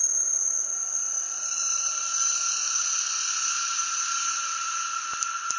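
Crickets trilling steadily in several overlapping high tones, with a few sharp clicks near the end.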